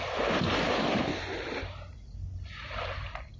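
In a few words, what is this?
waves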